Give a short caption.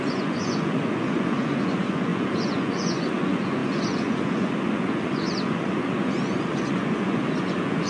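Wind rushing steadily through conifer trees.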